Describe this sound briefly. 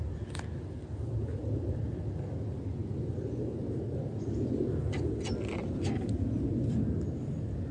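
Wind buffeting an outdoor microphone as a steady low rumble.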